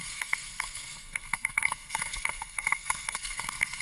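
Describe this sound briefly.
Mountain bike rattling over a rough dirt trail on a downhill run: a continuous run of sharp knocks and clicks from the frame, chain and suspension.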